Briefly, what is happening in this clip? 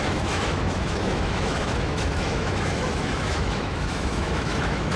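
A train rolling along the rails with a steady low rumble, its wheels clacking over the rail joints now and then.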